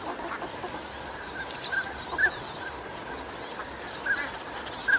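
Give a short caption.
Waterfowl calling: many short, honk-like calls repeated at irregular intervals, some overlapping.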